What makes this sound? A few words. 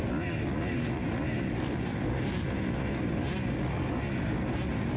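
motocross bike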